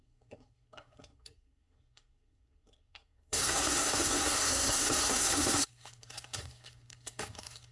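Tap water running hard into a stainless steel saucepan for about two seconds, starting and stopping abruptly. Before it come a few small clicks and taps; after it, faint crackling from the pot of foamy liquid bubbling on the stove.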